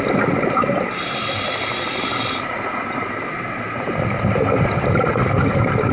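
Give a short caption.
Scuba diver breathing through a regulator underwater.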